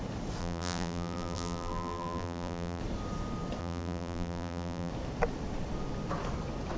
Lonely hospital corridor with patients chiming for help, Houston, Texas
Roaming the hallways of Memorial Hermann Hospital after midnight, encountering lone walkers supported by I.V. rigs; doctors and nurses wheeling gurneys along, patients chime for their nurses from their rooms. Elevator doors opening/closing, people talking, shoes squeaking, A/C blowing.
Tascam DR100 MK-2 internal cardioids